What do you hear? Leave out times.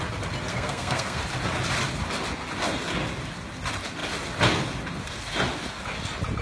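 Long-reach excavator's diesel engine running steadily while its arm tears into a building, with repeated crashes and clatter of falling concrete and debris over the top, about half a dozen of them sharp and loud.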